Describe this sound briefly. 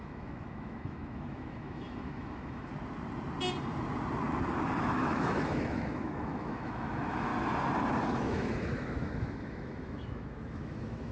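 Two cars pass close by one after the other.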